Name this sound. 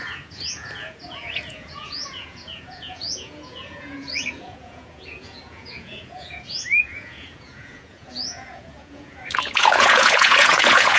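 water splash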